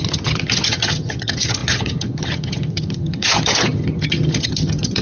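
Foil wrapper of a trading-card pack (a 2022 Multi-Sport Vault pack) crinkling as it is handled, in short crackles, with a louder burst of crinkling about three seconds in.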